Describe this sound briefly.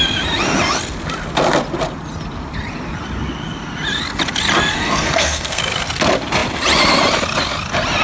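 Brushless electric motor of a 2WD RC monster truck whining up and down in pitch as it accelerates and lets off over dirt jumps. Several sharp knocks come through.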